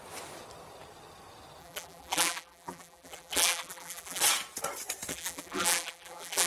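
Crosman C11 CO2-powered BB pistol fired in semi-automatic, about seven sharp pops roughly a second apart, starting about two seconds in.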